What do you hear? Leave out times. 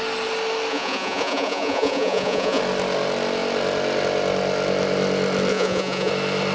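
Black+Decker corded jigsaw sawing through plywood, its motor running at a steady pitch.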